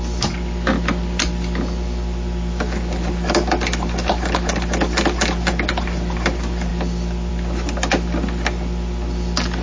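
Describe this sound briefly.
Mini lathe.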